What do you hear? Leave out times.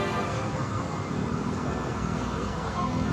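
Emergency-vehicle siren sounding in street traffic, its pitch sweeping up and down over and over, over a steady low traffic rumble.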